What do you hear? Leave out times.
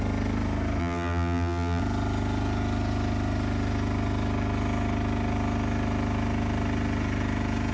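Mud Hog mortar mixer's engine running steadily at constant speed while the mixer's paddles churn a batch of hempcrete.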